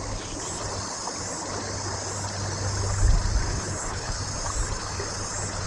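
Steady, high-pitched chorus of cicadas, with a faint low hum beneath it.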